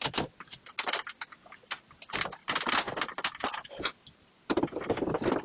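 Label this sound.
medicine cabinet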